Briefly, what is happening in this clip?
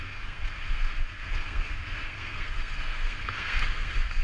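Wind buffeting a helmet-mounted camera's microphone as a Propain Tyee enduro mountain bike rolls fast down a leaf-covered dirt trail. A steady low rumble runs under a rushing noise of tyres on leaves and dirt that swells and eases with speed.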